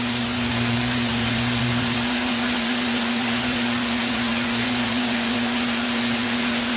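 Food frying with a steady, even sizzle, over a steady low hum.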